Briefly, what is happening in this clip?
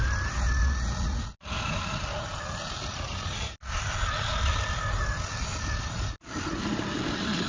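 Small electric motors and gearboxes of radio-controlled toy vehicles whirring and rattling with a wavering whine. The sound comes in several stretches, each broken off abruptly for a moment.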